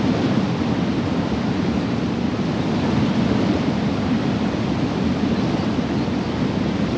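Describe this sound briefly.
Rushing water of a waterfall, a steady hiss of falling water.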